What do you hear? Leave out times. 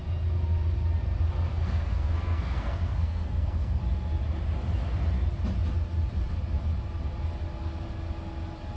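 Gothenburg M31 tram running along the track, heard from inside the car: a steady, loud low rumble of wheels and running gear with a faint steady whine above it.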